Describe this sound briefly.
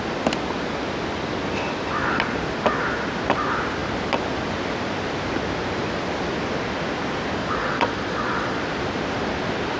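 Steady hiss of a trail camera's microphone with sharp clicks.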